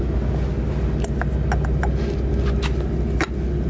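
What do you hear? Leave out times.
A nearby engine runs steadily with a low, even drone.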